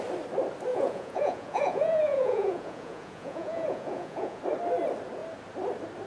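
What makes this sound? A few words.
owl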